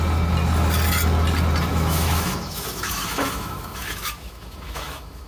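Bricklaying: a steel trowel scraping mortar and tapping bricks into place, then a sharp clink of bricks knocking together as they are picked from a pile. A steady low hum runs underneath and stops about two and a half seconds in.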